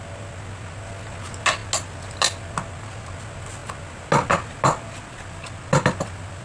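Metal binder clips clacking as they are handled and set down on a paper cutter's board: a series of sharp clicks, loudest in a quick cluster about halfway through and another near the end.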